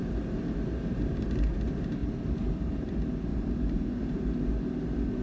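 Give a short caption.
Steady road and engine rumble of a moving car, heard from inside the cabin.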